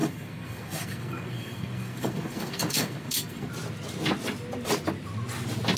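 Tools and timber knocking and clattering on a wooden floor as they are picked up and put down: a handful of sharp knocks, the two loudest about two and a half seconds in.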